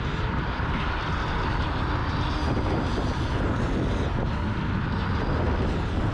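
Steady rushing noise while riding a Dualtron X2 Up electric scooter: wind buffeting the microphone over tyre and road noise, with no breaks.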